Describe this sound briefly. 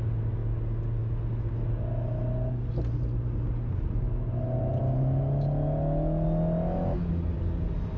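Alpine A110 Pure's 1.8-litre turbocharged four-cylinder engine heard from inside the cabin, with tyre and road noise.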